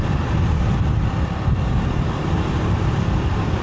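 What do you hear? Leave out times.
Motorbike riding on a road: steady engine and road noise under a heavy, low wind rumble on the microphone.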